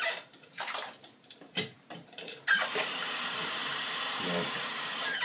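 Bathroom sink tap running, shut off just after the start; a few light knocks in the quiet, then the tap turned back on with a sudden gush about halfway through and running steadily until it is shut off again.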